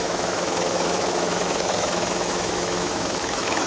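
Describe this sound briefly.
Bell Twin Huey helicopter, a twin-turbine machine, running at power as it lifts off and hovers away. A steady high turbine whine sits over the dense sound of the rotor and engines, with a few faint clicks.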